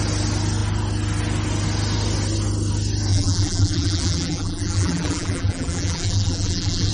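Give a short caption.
Carpet-cleaning machine running with a steady, even hum, and the hiss of cleaning solution spraying from a wand onto a carpet stain, swelling and easing as the wand is worked over the spot.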